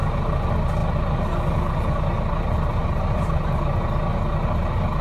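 Steady low rumble of a Wright Eclipse Gemini 2 double-decker bus (Volvo B9TL chassis) on the move, its engine and road noise heard from inside on the upper deck.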